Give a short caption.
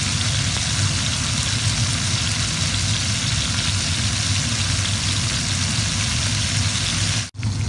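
Steak searing in oil in a skillet: a steady frying sizzle over a low steady hum.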